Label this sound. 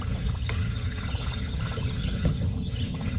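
trolling motor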